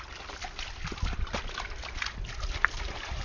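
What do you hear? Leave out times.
An Inuit dog wading through a shallow stream, its paws splashing in the water over the steady trickle of the stream.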